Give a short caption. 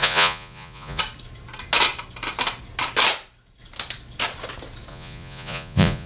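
Hands tapping and typing on a laptop keyboard and a wooden tabletop: irregular clicks and taps, with a few much louder knocks.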